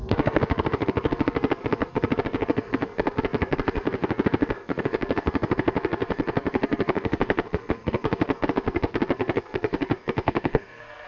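Planet Eclipse Ego SL8R electropneumatic paintball marker firing long, fast strings of shots with a few brief pauses. The firing stops about ten and a half seconds in.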